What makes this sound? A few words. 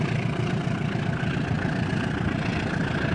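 passenger train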